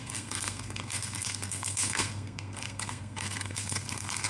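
Foil wrapper of a Pokémon card booster pack crinkling and crackling in irregular bursts as it is handled and worked open by hand; the packs are hard to open.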